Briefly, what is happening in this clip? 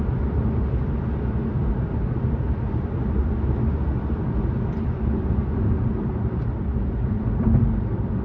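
Steady low road and engine rumble of a car driving.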